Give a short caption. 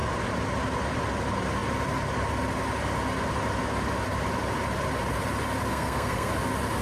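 Idling semi truck and the steady noise of grain unloading from a hopper-bottom trailer into a pit, with a constant hum. Runs of clicks and rattles come from the hopper gate as it is cranked open.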